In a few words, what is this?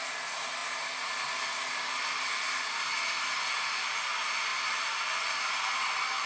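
noise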